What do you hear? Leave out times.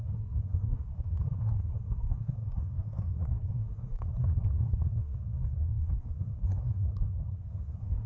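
Steady low rumble of a bicycle ride picked up by a bike- or body-mounted action camera: tyres rolling over the towpath with vibration and air buffeting on the camera, broken by scattered small clicks and rattles from the bike over the uneven surface.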